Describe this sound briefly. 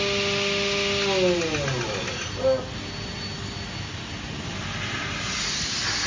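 Twin spindles of a Stama MC 331 Twin CNC machining centre running at their top speed of 12,000 rpm with a steady high whine.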